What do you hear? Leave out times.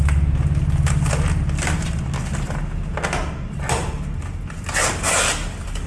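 Clear plastic packing wrap crinkling and crackling as it is pulled and torn off by hand, in irregular rustles and snaps.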